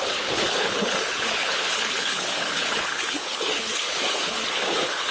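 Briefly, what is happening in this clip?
Water sloshing and splashing as a baby elephant flounders in a waterhole beside the bank, over a steady outdoor hiss.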